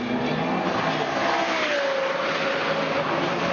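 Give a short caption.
A car engine revving hard as the car pulls away, with tyres squealing in long, pitched squeals that slide downward.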